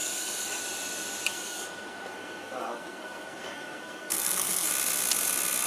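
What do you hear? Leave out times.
Steady industrial noise of a large metal fabrication shop, with a constant thin high whine running through it. The noise changes abruptly a few times.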